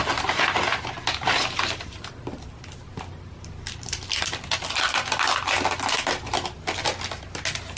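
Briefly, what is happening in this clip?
Paper and cardstock crinkling and rustling as a folded cardstock sticker-kit folder is opened and sheets of planner stickers are slid out and handled. The rustling comes in two busy spells.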